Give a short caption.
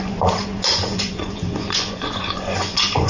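A person eating curry and rice by hand close to the microphone.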